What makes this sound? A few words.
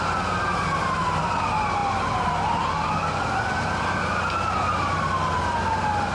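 siren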